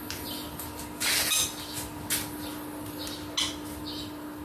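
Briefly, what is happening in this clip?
Green-cheeked conures giving short, sharp squawks at irregular intervals, about a dozen in all, over a steady low hum.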